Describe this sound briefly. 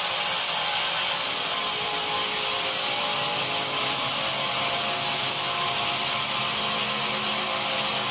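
A large band sawmill running, its blade sawing lengthwise through a mahogany log with a steady high hiss.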